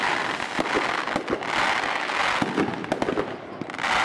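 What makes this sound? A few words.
fireworks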